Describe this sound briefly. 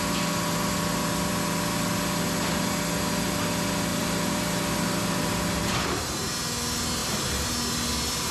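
Plastic injection moulding machine running on the factory floor.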